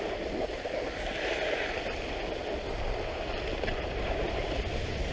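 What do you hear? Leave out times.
Skis of a Trikke Skki hissing and scraping over the snow as the rider carves downhill, with wind rumbling on the microphone.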